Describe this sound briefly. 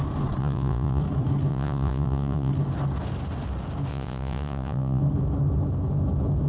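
Mercury 250 hp 3.0-litre EFI V6 two-stroke outboard running at high speed on a racing ski boat, with a steady engine note under rushing wind.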